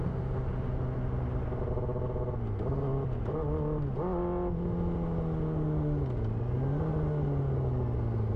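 Yamaha YZF-R6's inline-four engine running under way, its pitch dipping and climbing a few times with the throttle, then easing down slowly.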